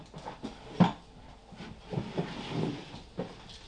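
Plastic snake tub being slid back into a rack, with scattered knocks and scrapes and one sharp knock about a second in.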